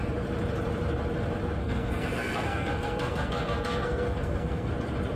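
Steady mechanical hum with a low rumble and a steady tone, and a few light clicks about one and a half to three and a half seconds in.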